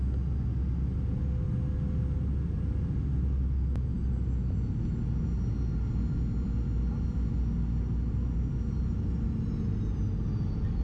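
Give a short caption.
A Boeing 717's rear-mounted Rolls-Royce BR715 turbofan heard close up through the cabin window during landing: a loud steady rumble with a high fan whine.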